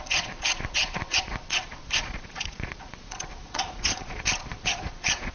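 Hand ratchet clicking in short, even strokes, about three clicks a second, as the electric starter's mounting bolts are snugged down.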